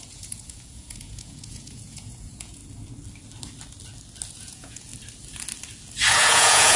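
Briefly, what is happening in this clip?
Rice-flour and coconut-milk surabi batter sizzling as ladlefuls hit a hot seven-cup non-stick mini martabak mold.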